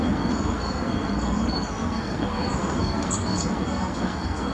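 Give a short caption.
Outdoor woodland ambience: small birds giving scattered short chirps and calls over a steady background hiss, with a faint steady high-pitched whine that drops out a few times.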